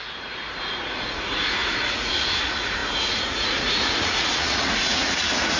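A rock band's drums, cymbals and distorted guitars in a noisy build-up without a beat, fading in from silence and swelling steadily louder.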